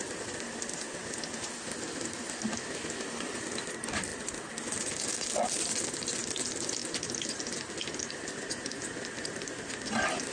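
Leftover roti frying in ghee on a tawa, sizzling steadily and swelling for a couple of seconds midway. A few sharp clicks of a metal spatula against the pan, the loudest about five seconds in.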